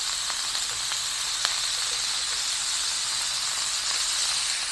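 Ground beef sizzling steadily in hot olive oil in a pan, with a few small pops. The strong sizzle is the sign that the pan is hot enough to brown the meat rather than stew it.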